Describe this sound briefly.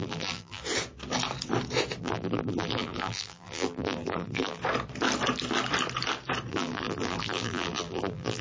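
Close-miked chewing of a person eating braised kimchi and pork belly with rice: dense, irregular crunching and mouth sounds.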